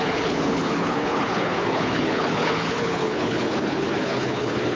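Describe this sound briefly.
Several race car engines running laps on an oval track, rising and falling in pitch as the drivers get on and off the throttle. The sound swells each time the field comes past, several times over.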